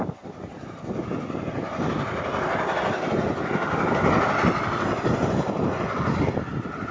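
Narrow-gauge Beyer-Garratt steam locomotive hauling a train of coaches past, a rapid run of exhaust beats and wheel rumble that swells in the middle and eases near the end.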